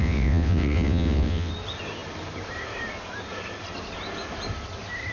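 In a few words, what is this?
wind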